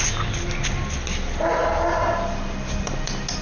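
Belgian Malinois puppy giving one soft, short whine a little over a second in while being held, with a few faint clicks near the end.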